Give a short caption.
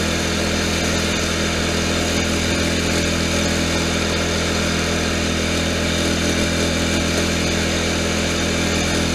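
Riding lawn tractor's engine running steadily while the tractor drives along at an even pace, a constant drone with no change in speed.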